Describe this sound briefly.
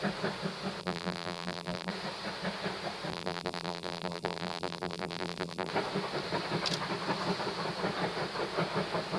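Steam locomotive exhaust beats, a rapid, regular chuffing that grows steadily louder as the engine approaches.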